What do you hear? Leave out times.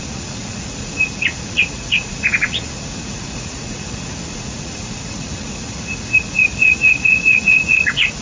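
A forest stream cascading over rocks gives a steady rushing hiss.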